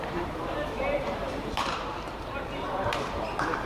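Badminton rackets striking the shuttlecock during a rally: a sharp crack about two seconds in, the loudest sound, and another about three seconds in, over a murmur of voices.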